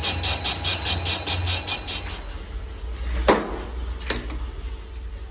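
Metal lathe turning a large rough-cast compressor piston blank, the cutting tool making a fast rhythmic chatter of about five beats a second over the machine's low hum. The cutting stops a little over one and a half seconds in, and two sharp metallic knocks follow about a second apart.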